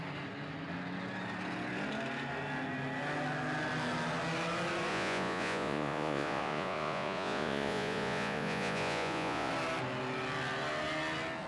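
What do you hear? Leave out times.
A pack of banger racing cars' engines revving hard together, many overlapping pitches rising and falling.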